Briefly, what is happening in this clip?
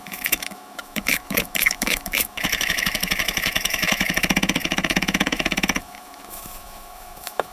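Chef's knife cutting an onion on a wooden cutting board: sharp, irregular knocks of the blade on the board, often in quick runs, with soft rustling between them.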